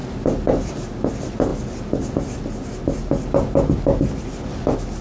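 Marker writing on a whiteboard: a faint, irregular run of about a dozen short strokes as letters are written.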